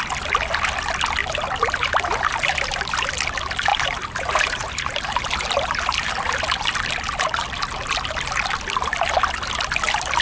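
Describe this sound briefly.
A small trickle of water falling off a rock ledge into a shallow pool, splashing steadily in a continuous dribble.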